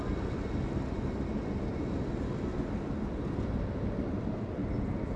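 Steady city street din with a low rumble throughout, typical of traffic and a busy station district.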